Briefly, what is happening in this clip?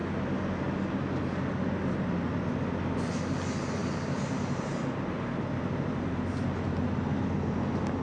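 Kenworth W900 semi truck's diesel engine idling with a steady low rumble.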